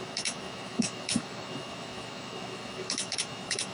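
Computer mouse and keyboard clicks. A few short clicks come in close pairs, then after a pause of about a second and a half a quicker run of clicks follows near the end.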